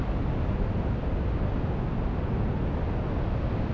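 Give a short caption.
Loud, steady rush of the Iguazu Falls at the Devil's Throat, with floodwater pouring over the falls and churning below.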